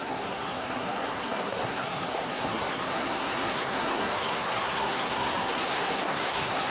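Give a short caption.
Shallow forest stream running over rocks.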